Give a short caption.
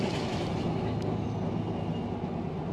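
City bus running along the road, its engine and road noise heard from inside the cabin as a steady low rumble.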